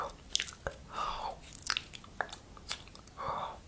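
Close-miked ASMR mouth sounds: sharp wet clicks and smacks, with three short breathy hushes.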